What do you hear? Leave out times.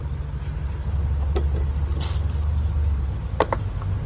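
A Sea to Summit X-Set collapsible silicone cup being handled, giving a few short clicks and rubs over a steady low hum.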